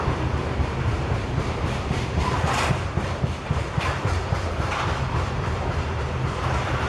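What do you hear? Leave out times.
Coal hopper cars of a freight train rolling past: a steady, loud rumble of steel wheels on rail with rhythmic clickety-clack over the rail joints.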